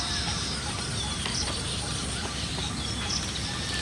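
Steady outdoor rural background of crickets chirring, with a few faint short high chirps over it.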